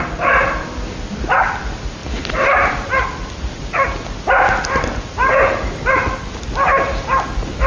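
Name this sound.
dog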